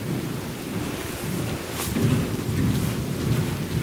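Horse cantering on soft indoor-arena sand footing: dull, rumbling hoofbeats that grow louder in the second half, with a short click about two seconds in.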